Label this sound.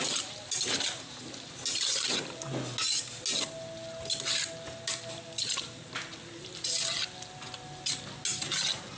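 spoon and pot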